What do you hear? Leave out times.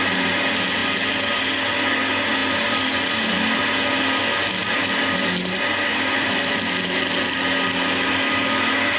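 Wood lathe running with a steady motor hum while a carbide hollowing tool cuts inside a spinning vase of old, dry chestnut, a continuous scraping cut.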